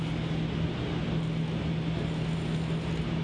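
Steady drone of restaurant kitchen machinery: an even rushing noise with a constant low hum underneath.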